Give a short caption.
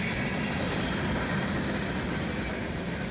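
Freight train passing.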